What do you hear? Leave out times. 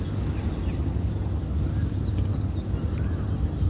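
Wind rumbling and buffeting on the microphone, with a few short warbling bird calls.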